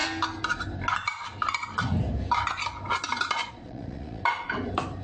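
A metal spoon clinking and scraping against a stainless steel bowl while a thick sauce is stirred: irregular light clinks, with a short lull a little past halfway.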